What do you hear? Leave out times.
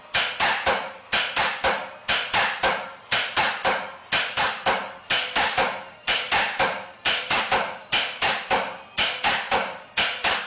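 Electromagnetic line contactor being switched in and out over and over.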